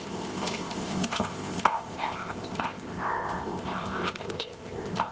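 A plastic ladle dropping rice into a pot of brothy chicken soup and stirring it: liquid sloshing, with scattered knocks of the ladle against the pot. A steady low hum runs underneath.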